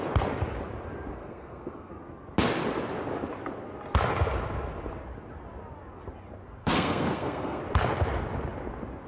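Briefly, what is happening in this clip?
Fireworks going off one after another.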